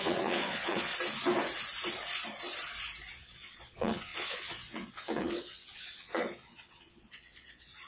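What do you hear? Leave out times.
Wooden spatula stirring and scraping fried rice in a non-stick frying pan, in repeated strokes over a steady high sizzle of frying.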